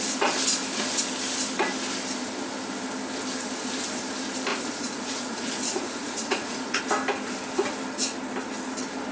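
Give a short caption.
Risotto rice sizzling in hot oil in the EveryCook cooking machine's pot, heated to about 120 °C, with scattered crackles and pops over a steady low hum.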